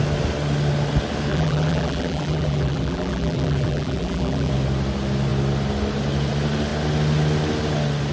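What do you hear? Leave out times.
Airboat engine and propeller running steadily under way.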